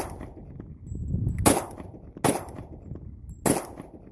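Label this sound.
pistol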